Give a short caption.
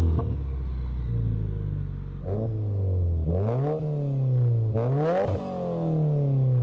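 2018 Subaru WRX's turbocharged FA20 flat-four, fitted with an Invidia R400 cat-back exhaust, being revved over and over.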